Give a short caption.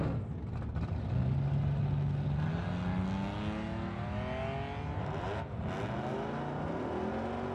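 Drag racing car launching and accelerating down the strip, its engine note climbing in pitch in steps through the gear changes. A loud burst of engine and tyre noise opens the run.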